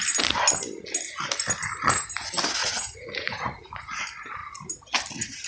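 French bulldog making short, irregular dog sounds as it jumps up on its leash, with a few light clicks.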